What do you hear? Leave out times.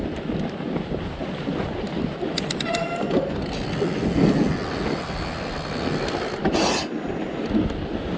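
Fat bike rolling along a snowy trail: a continuous rough rumble and rattle from the tyres and the bike.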